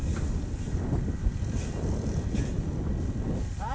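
Wind buffeting a small action-camera microphone in a steady low rumble. Near the end, a person's short call rises and falls in pitch.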